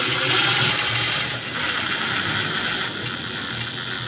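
Electric precision screwdriver running steadily with a high whine, driving small screws into 3D-printed plastic parts.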